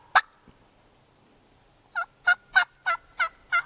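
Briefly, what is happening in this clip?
Turkey yelping.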